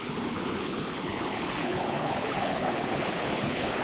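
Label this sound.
stream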